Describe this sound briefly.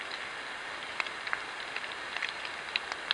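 Light rain pattering on the woodland leaves and the trail camera: a steady hiss scattered with small sharp drop ticks.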